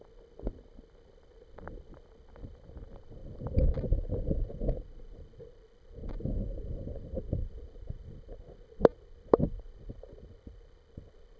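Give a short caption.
Muffled underwater rumbling with irregular knocks and bumps, like a camera in a waterproof housing being moved and handled in the water, over a faint steady hum.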